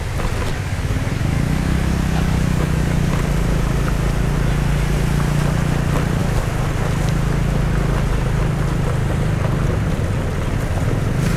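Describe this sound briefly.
Motorcycle engine running as the bike is ridden, its revs rising and falling, with wind buffeting the microphone.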